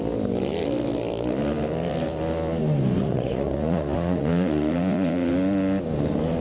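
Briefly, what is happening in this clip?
Motocross bike engine revving hard and dropping off again and again as the rider accelerates and brakes through the corners, heard from the rider's own helmet camera.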